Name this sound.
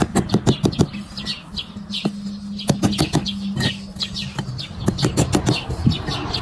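tapping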